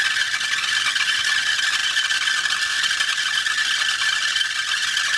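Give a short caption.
Orbeez water-absorbing polymer balls skittering and bouncing on a hot frying pan, giving a steady high hiss with a few held whistling tones. The balls ride on a layer of their own steam (the Leidenfrost effect), so they bounce instead of settling or burning.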